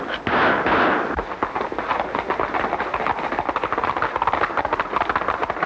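Revolver gunfire in rapid, repeated shots, the heaviest near the start, with the hoofbeats of galloping horses under the later shots.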